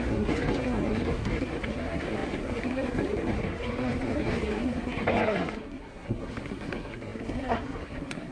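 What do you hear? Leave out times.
A mountain bike ridden on a singletrack trail: steady wind noise on the microphone and tyre rumble over the trail, with scattered clicks and rattles from the bike.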